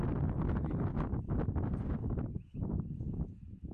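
Wind buffeting the microphone in a loud, rough rumble, which drops away sharply about two and a half seconds in. After that come quieter scattered rustles over a faint steady high hum.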